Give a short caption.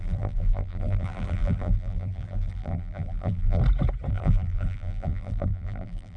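Water splashing and lapping against the nose of a moving stand-up paddleboard, picked up close to the waterline, over a steady low rumble with frequent small splashes.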